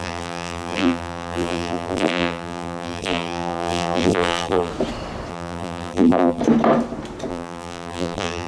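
Plastic louvred vent being handled, set down and pressed onto a sealant-bedded opening in a trailer door: a scattering of light knocks and clatters, the loudest pair about six to six and a half seconds in.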